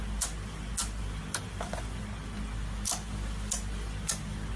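Slime pressed and folded by hand, giving off sharp clicking pops as trapped air pockets burst, about one every half second with a short pause midway. A low steady hum runs underneath.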